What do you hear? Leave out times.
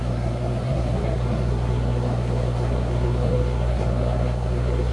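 Steady drone of a de Havilland Canada Dash 8-100's twin turboprop engines and propellers, heard from the cockpit, with a steady hum and whine.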